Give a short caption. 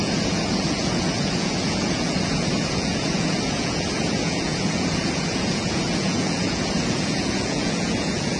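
Storm-swollen muddy floodwater rushing down a dry riverbed and pouring over a low weir across the channel: a steady rush of water.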